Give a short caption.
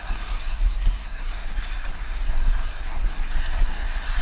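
Wind buffeting the microphone of a camera on a mountain bike descending a gravel track at speed, over a steady hiss of tyres rolling on loose gravel.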